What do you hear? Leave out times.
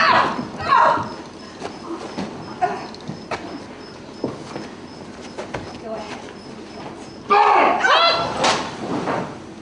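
Women's high-pitched shrieks, each falling in pitch, in two loud clusters.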